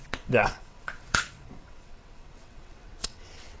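A few sharp chalk taps on a blackboard in the first second and a half, then one more single sharp click a little after three seconds in.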